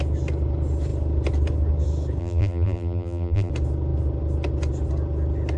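Scania S450's 13-litre inline-six diesel idling steadily in neutral, heard from inside the cab, with scattered light clicks over the engine note.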